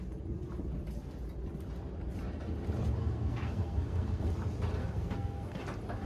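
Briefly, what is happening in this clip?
Running noise inside a moving railjet coach: a steady low rumble with scattered clicks and knocks.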